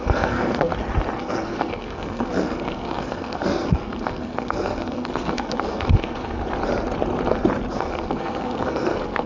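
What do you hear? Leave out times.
Mountain bike rolling fast down a gravel trail: a steady crunch and rattle of tyres on loose gravel, with frequent small clicks and knocks and a few sharper thumps as the bike hits bumps.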